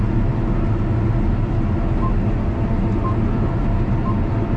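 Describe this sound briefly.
John Deere combine running while harvesting corn, heard from inside the cab: a steady engine and machinery drone.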